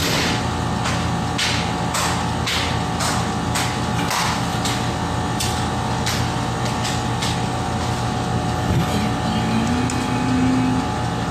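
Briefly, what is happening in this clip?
Scattered knocks and clicks over a steady background hum.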